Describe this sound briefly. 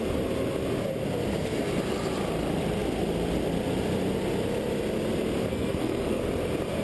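Go-kart engine running under the driver, its pitch rising and falling over and over as the kart speeds up out of corners and eases off into them.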